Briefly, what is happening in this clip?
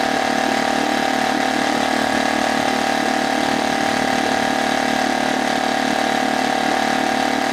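New HDX F 2.6 BMS four-stroke outboard motor running steadily with its leg in a test barrel of water, the note holding even throughout.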